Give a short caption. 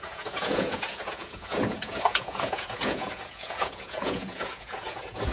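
Vietnamese pot-bellied pigs eating fresh alfalfa: irregular chewing and munching with rustling of the stems, and low grunts now and then.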